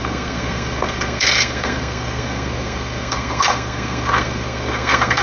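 Light metallic clicks and clinks of guitar tuner hardware being handled and seated in a guitar headstock: a few scattered taps, with a denser run of small clicks near the end.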